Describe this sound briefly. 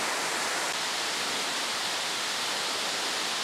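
Steady rushing of a forest creek and waterfall, a pitchless hiss that shifts suddenly in loudness and tone several times.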